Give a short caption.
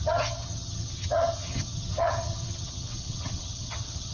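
A dog barking.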